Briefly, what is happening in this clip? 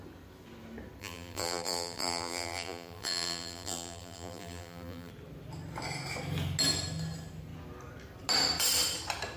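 A metal spoon clinking and scraping against a stainless steel pot and ceramic bowls as soup is served over rice: a string of irregular sharp clinks.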